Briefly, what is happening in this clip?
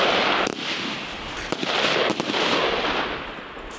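Golden Glow SP100 firework firing.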